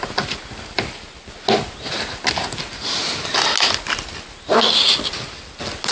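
Small plastic Lego pieces being handled, a series of sharp clicks with soft rustling between; the loudest click comes about three and a half seconds in.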